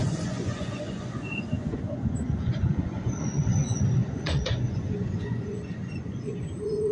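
NJ Transit bi-level commuter coaches rolling past at close range, a steady rumble of wheels on rail with two sharp clacks just before the halfway point. In the second half the grade-crossing bell's ringing tone comes in and repeats with short breaks.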